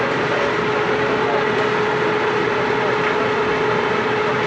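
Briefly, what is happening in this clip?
Truck-mounted borewell drilling rig running with a steady mechanical din and a constant hum.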